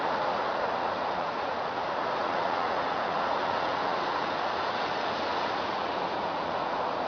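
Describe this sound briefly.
Steady rush of small waves washing onto a sandy beach, swelling and easing gently.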